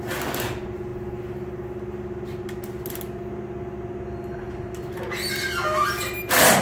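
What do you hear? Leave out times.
Torque wrench ratcheting as the cam cap bolts on a BMW S1000RR cylinder head are tightened in sequence. It makes a few short ratcheting strokes.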